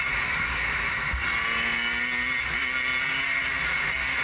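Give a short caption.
Kawasaki KX100 two-stroke dirt bike engine pulling hard, its pitch climbing again and again and dropping back at each gear shift.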